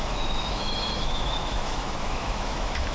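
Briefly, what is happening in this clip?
Forest ambience: thin, high songbird whistles come and go over a steady low rumble.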